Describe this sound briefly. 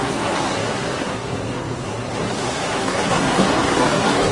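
Loud, steady rush of churning sea water as a large pod of dolphins splashes through the surface, with wind buffeting the microphone.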